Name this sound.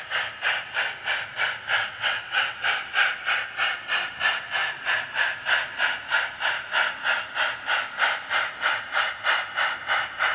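model locomotive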